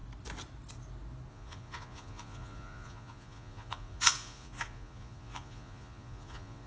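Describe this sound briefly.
Sporadic small plastic clicks and taps from a PlayStation 4 DualShock 4 controller being handled, unscrewed and opened.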